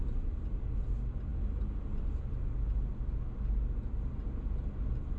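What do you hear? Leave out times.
Steady low rumble of a car driving in slow traffic, heard from inside the cabin.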